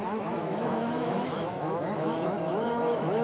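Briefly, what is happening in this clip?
Several radio-controlled short course trucks racing around the track, their motors overlapping and rising and falling in pitch as they speed up and slow down through the corners.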